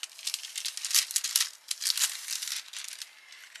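Gold toner foil and its thin plastic transfer sleeve crinkling as they are peeled back off the foiled cardstock, in a run of irregular crackles that thin out about two seconds in.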